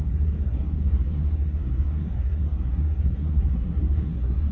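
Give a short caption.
Car engine idling steadily, a constant low hum with no change in pitch.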